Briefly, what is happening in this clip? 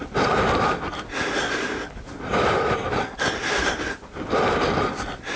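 A man breathing hard and out of breath while hopping in place during a warm-up.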